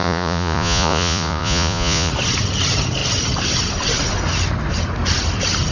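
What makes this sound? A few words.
fishing reel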